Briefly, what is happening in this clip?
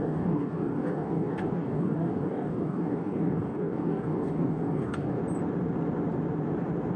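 Steady cabin drone of an Airbus airliner in flight, the jet engines and airflow heard from a window seat, with a few faint clicks.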